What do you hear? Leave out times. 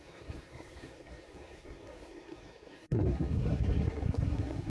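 Outdoor ambience: indistinct distant voices and wind rumbling on the phone's microphone.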